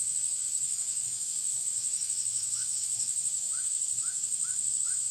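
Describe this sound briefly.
Spotted doves cooing.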